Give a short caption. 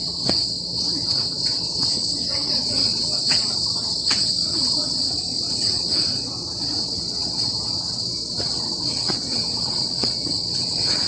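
Steady high-pitched buzzing of an insect chorus in the trees, with a faster pulsing trill above it. Faint scattered taps sound beneath.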